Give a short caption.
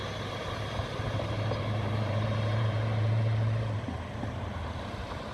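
Cars, classic cars and pickups among them, driving past one after another with engines running and accelerating away.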